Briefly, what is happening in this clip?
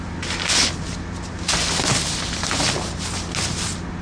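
Clothing rustling as a school shirt is untucked and handled.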